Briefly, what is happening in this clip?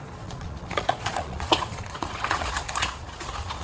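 Packaging being handled as a small cardboard mystery box is opened and the wrapped figure inside is unwrapped.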